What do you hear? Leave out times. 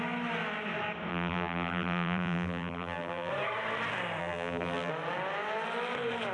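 Volkswagen Beetle drag cars racing at full throttle, engines climbing in pitch and dropping sharply at each gear change, several times over.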